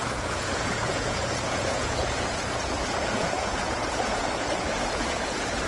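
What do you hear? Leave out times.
Running water in a stream, flowing steadily as a continuous, even rush with no breaks.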